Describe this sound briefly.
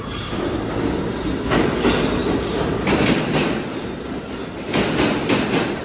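New York City subway train running past on the far track.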